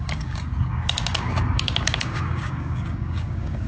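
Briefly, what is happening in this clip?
Plastic toy excavator worked by hand, digging sandy dirt and loading it into a toy dump truck.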